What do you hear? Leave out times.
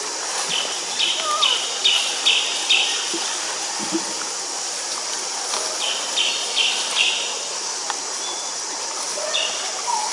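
Tropical forest ambience: a steady high insect drone with repeated short bird calls.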